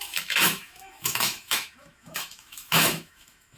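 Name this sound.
packing tape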